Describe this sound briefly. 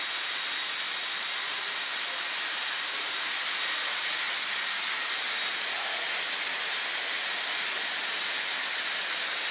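Laser cutting machine running, with a steady rushing hiss of air from its blowers.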